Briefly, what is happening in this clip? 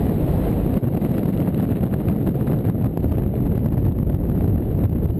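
Steady, low rumble of wind buffeting the microphone of a camera mounted on a hang glider's wing in flight.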